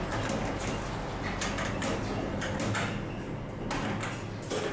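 A string of sharp clicks and knocks as the stainless push buttons of an Otis Gen2 elevator car's panel are pressed, over a steady low hum.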